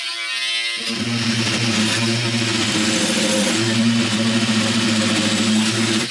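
Oscillating multi-tool (renovator) running and sawing through the wooden handle of an old Finnish knife, a steady buzzing hum. The hum thins out briefly at the start and stops shortly before the end.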